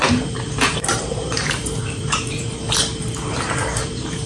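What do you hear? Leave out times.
Close-up eating sounds: wet chewing and mouth noises, with the squish of a hand mixing rice and curry, broken by sharp clicks scattered throughout.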